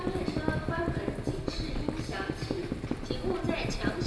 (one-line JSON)
{"title": "Formosa Boulevard Station, Kaohsiung City - walking in the station", "date": "2014-05-13 19:30:00", "description": "walking in the station, Hand luggage\nBinaural recordings", "latitude": "22.63", "longitude": "120.30", "altitude": "12", "timezone": "Asia/Taipei"}